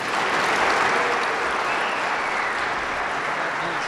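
Audience applauding, a dense steady clapping.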